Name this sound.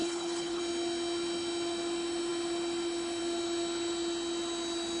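electric fan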